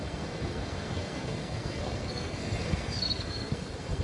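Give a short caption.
Krishna river floodwater rushing through the raised gates of the Prakasam Barrage during a flood release: a steady, low rushing noise. A few faint high chirps sound over it.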